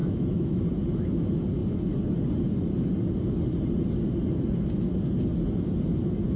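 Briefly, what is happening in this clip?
Jet airliner's engines at takeoff thrust heard from inside the cabin during the takeoff roll: a loud, steady deep rumble.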